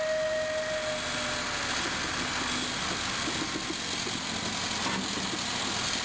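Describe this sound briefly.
Miniature railway train running, heard from aboard: a steady engine-and-track drone with wind noise.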